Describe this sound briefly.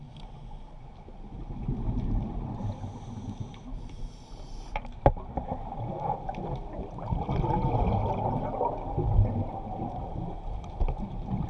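Scuba diver breathing through a regulator underwater.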